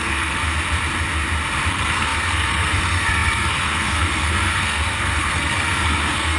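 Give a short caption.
Motorcycle engine running at road speed on a gravel road, mixed with wind and tyre noise.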